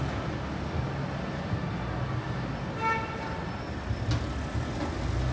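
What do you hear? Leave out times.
City street traffic: car and bus engines passing close.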